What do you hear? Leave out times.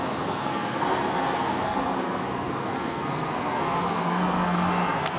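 Steady city street traffic noise.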